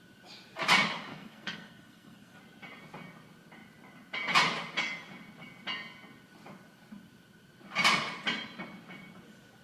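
A man breathing hard through a set of high-rep back squats with a 225 lb barbell: three forceful, hissing breaths, one about every three and a half seconds, each as he drives up out of a rep, a sign of heavy exertion late in the set.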